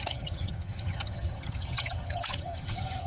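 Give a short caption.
Bare hands scooping and squelching through wet mud and muddy water in a dug hole, with irregular wet slaps and drips.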